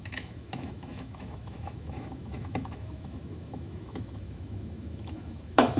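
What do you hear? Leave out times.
Scattered light clicks and taps of a small screwdriver, a screw and fingers on a laptop's plastic bottom case during reassembly.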